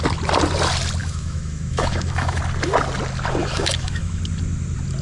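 A hooked bass thrashing and splashing at the water's surface in irregular bursts while being fought toward the bank, over a steady low hum.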